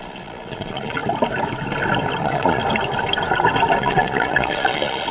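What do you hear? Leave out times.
Muffled underwater sound of a scuba diver breathing through a regulator.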